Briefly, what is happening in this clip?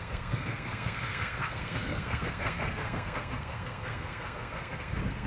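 East Broad Top 2-8-2 steam locomotive No.15 hauling its train of cars along 3 ft narrow-gauge track.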